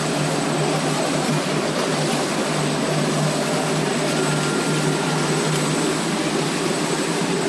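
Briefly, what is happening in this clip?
Automatic folder-gluer for corrugated cartons running steadily, its belts and rollers carrying cardboard blanks through: a continuous mechanical whir with a low hum and a faint high-pitched whine.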